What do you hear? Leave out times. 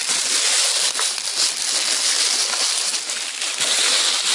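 Kettle packaging crinkling and rustling right at the microphone as it is handled and pulled away.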